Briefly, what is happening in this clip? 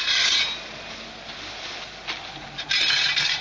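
A small metal spade digging into dry, gritty ground: three scraping strokes as the blade bites into the soil.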